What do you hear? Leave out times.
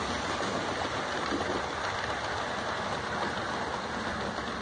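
OO-gauge model trains running on the layout's track, a steady rumble of wheels on rails and motor.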